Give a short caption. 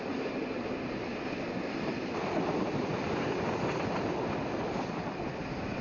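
Steady running noise of a passenger train heard at an open window: wheels rolling on the rails with rushing air.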